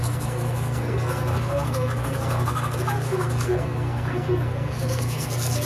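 Toothbrush scrubbing against teeth, a scratchy brushing sound with a steady low hum underneath.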